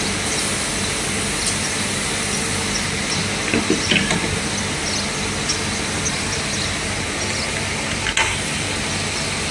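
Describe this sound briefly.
Scattered knocks and clicks of parts being handled on a welding machine's engine, over a steady hiss.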